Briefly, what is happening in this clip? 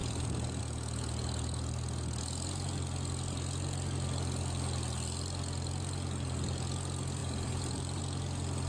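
1947 Farmall H tractor's four-cylinder engine running steadily under load as the tractor crawls through deep mud carrying a round hay bale on its front loader. The engine note shifts several times.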